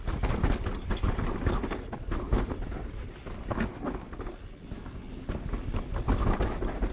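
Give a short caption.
Mountain bike descending a dirt trail: tyres rolling over loose dirt and leaves, with a steady rattling clatter of chain and bike parts over rough ground that swells and eases with the terrain.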